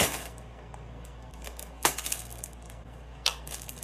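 Three short, sharp clicks, about one and a half to two seconds apart, the first the loudest, over a steady low hum.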